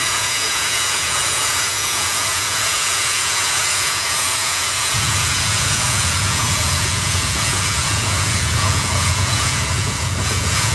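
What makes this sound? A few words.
freight train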